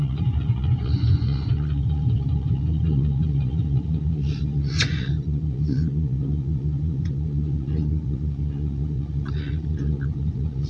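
Steady low engine rumble with a hum, heard from inside a car while covered hopper cars roll slowly past, with a light tick about halfway through.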